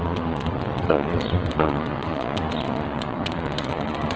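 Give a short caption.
Small wood fire in a brick stove crackling.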